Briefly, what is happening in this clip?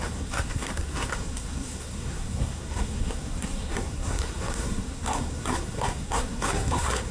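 Thin pointed tool scratching and picking along a scalp through hair, heard very close up: quick runs of crisp little scratches and ticks with short pauses between them.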